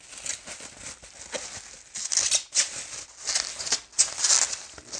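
Plastic bubble-wrap sleeve crinkling and rustling in irregular bursts as it is handled and a book is slid out of it.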